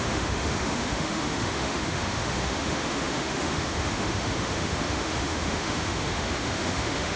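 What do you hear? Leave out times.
Mountain river rushing through rapids, white water churning over and between boulders: a loud, steady rush of water.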